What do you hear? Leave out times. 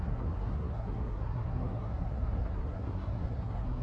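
A car driving steadily along a road: constant road noise from the tyres and engine, mixed with wind.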